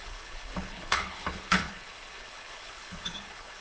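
Thick sauce sizzling in a frying pan while it is stirred with a spatula, with four quick knocks against the pan in the first two seconds.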